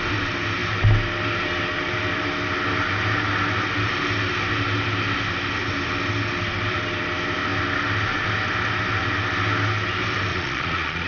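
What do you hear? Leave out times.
Honda ATC 250R three-wheeler's two-stroke single-cylinder engine running at a fairly steady pace while being ridden.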